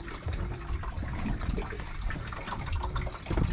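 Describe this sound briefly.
Seawater sloshing and lapping against a small fishing boat, over a low rumble.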